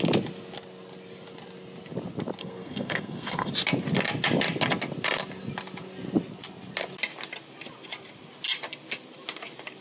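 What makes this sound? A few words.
hammer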